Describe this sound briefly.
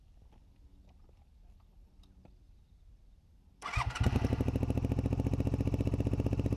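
Honda VTR250's V-twin idling through its stock muffler, with three throttle blips that rise and fall.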